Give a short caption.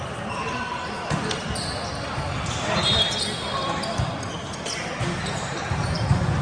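Volleyball play in a large gym hall: the ball is struck and hits the floor again and again, with players' shouts and calls and crowd voices from several courts.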